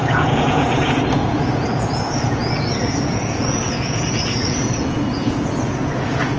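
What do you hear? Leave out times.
Helicopter flying past overhead, its rotor and engine noise fading steadily as it moves away.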